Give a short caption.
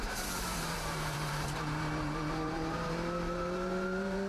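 Rotrex-supercharged Lotus Exige engine heard from inside the cabin at speed, revving up through the gears with a sharp drop in pitch at each upshift.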